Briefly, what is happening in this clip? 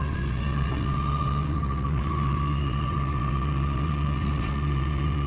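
Hydraulic brush-mulching head on a Takeuchi TB240 mini excavator, a RUT Mfg 42-inch Brush Eliminator, spinning with a steady high whine over the machine's engine and chewing through brush and wood with crackling and splintering.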